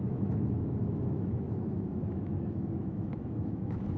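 Jet airliner cabin noise heard from a window seat during landing: a steady, low rumble of engines and rushing air that eases slightly over a few seconds.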